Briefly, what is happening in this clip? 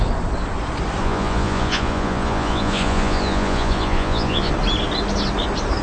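Outdoor ambience: a steady low rumble.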